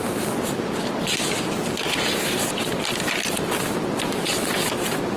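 Paper pages of a handmade hardcover journal, coffee-stained notebook paper among them, being turned and handled by hand: several short, crisp paper rustles, the loudest about one and a half seconds in.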